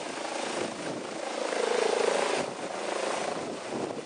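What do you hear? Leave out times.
Eurocopter EC135 air-ambulance helicopter flying overhead and climbing away, its twin turbines and rotor blades making a steady, fluttering noise throughout.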